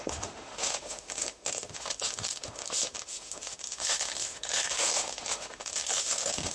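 Foil booster-pack wrapper being crinkled and torn open, an irregular papery crackle that comes in louder spells about half a second in, around four and a half seconds in and again near the end.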